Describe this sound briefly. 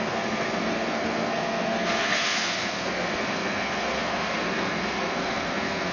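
Machinery of a plastic pipe production line running with a steady hum and several fixed whining tones.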